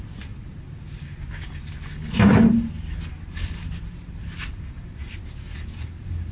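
A plastic plant pot knocks once, sharply, about a third of the way in, as a hibiscus root ball is worked out of it. Faint rustles and small clicks of gloved hands, soil and pot sound around it.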